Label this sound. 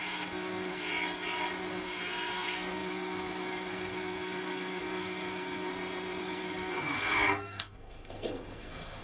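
belt grinder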